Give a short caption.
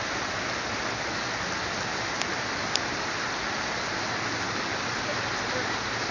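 Steady rain falling.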